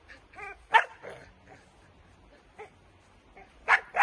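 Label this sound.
dog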